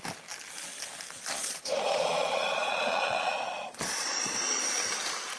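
Beyblade top parts and packaging being handled on a tabletop: a steady rubbing sound for about two seconds, ending in a sharp click, with a few small clicks before it.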